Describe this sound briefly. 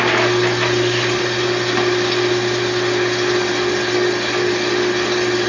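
Front-loading washing machine on its final spin cycle, the drum turning at high speed with a steady whir and a constant hum.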